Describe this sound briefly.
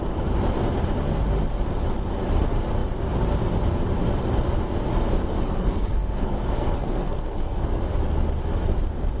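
Steady car cabin noise while driving: a continuous low rumble of engine and tyres on a wet, slushy road, heard from inside the car.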